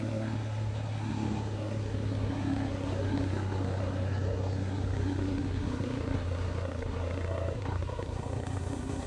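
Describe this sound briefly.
CF Moto 450 ATV engine running steadily.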